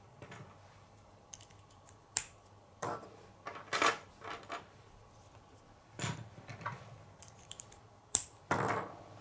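Plastic K'nex connectors and rods handled, snapped together and set down on a wooden table: a scattered series of sharp plastic clicks with a few short rustling scrapes.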